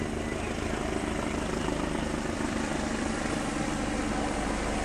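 Steady engine drone that holds one pitch.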